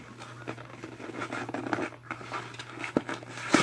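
Cardboard toy box and its tape being forced open by hand: irregular scratchy rustling and scraping, with a few sharp clicks, the loudest near the end.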